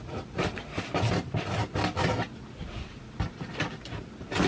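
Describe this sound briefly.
Cardboard shipping box being cut and worked open: a run of irregular scraping, rasping strokes.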